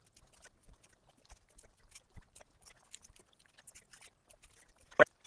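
Scattered light clicks and taps over a faint low rumble, with one sharp knock about five seconds in.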